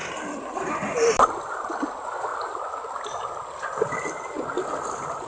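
Shallow stream running over rocks, with a few splashes and knocks as two people wade through the water.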